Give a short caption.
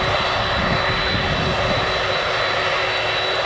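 Boeing 747-400F jet engines running as the four-engined freighter moves on the ground, with a steady high whine.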